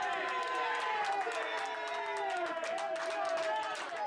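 A crowd of football supporters chanting together in long, drawn-out sung notes, with hand-clapping.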